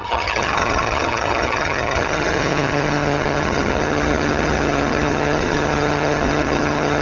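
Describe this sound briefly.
Running water trickling over stones with a couple of faint bird chirps.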